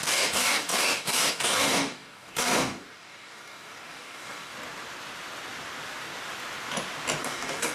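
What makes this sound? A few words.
impact wrench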